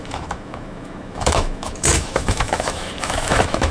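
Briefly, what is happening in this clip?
A cardboard trading-card hobby box being unwrapped and opened by hand: plastic wrap crinkling.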